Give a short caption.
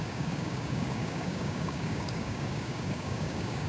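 River water flowing fairly strongly: a steady, unbroken rushing that is fullest in its low, deep part.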